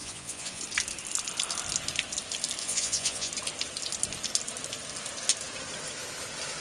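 Water from a water truck's tank plumbing spattering and dripping steadily, with many small sharp splashes.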